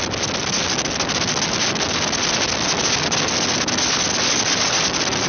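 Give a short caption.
Cabin sound of a Honda S2000's four-cylinder engine with an aftermarket single exhaust and test pipe, heard from inside the car at track speed.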